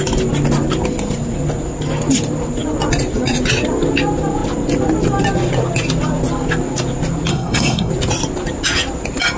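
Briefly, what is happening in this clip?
Spoons and forks clinking and scraping against ceramic plates as several people eat, in irregular sharp clinks.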